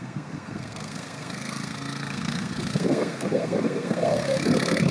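ATV engine revving, louder and rising in pitch from about two seconds in, with the pitch swinging up and down as the quad slides and spins its rear wheels in loose sand.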